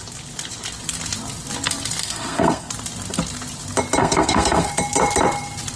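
Tofu and vegetables sizzling in olive oil in a frying pan, with a short rustle about two and a half seconds in. Over the last two seconds comes a run of clinks and knocks: a quarter-cup measure scraping and tapping cooked lentils into a bowl, with a brief ring from the dish.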